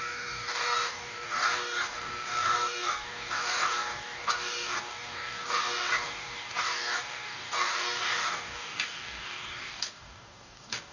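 Electric hair clippers buzzing steadily while shaving a head, with a louder hiss each time they pass through the hair, about once a second. The clippers stop about ten seconds in, followed by a few small clicks.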